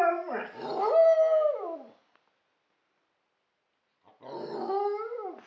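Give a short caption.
Dogs howling in long, wavering howls.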